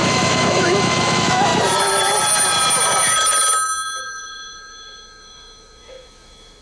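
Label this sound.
telephone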